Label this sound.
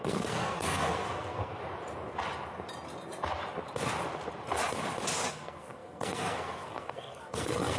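fireworks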